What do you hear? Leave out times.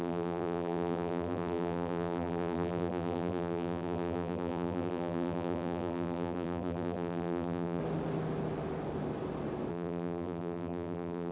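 Cabin noise of a 2009 Subaru WRX cruising on a paved road: a steady rush of tyre and wind noise, with the turbocharged flat-four engine humming underneath, its pitch drifting gently up and down.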